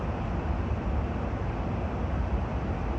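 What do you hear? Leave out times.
Steady airliner cabin noise in flight, the engines and rushing air heard from inside the cabin, heaviest in the deep low end.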